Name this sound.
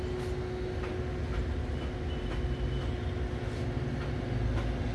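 engine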